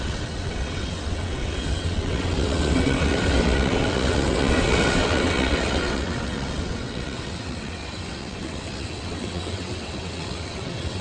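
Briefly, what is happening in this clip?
An Amtrak train's cars rolling past on the rails: a continuous rumble with wheel clatter that swells and eases several times, and light wheel squeal now and then.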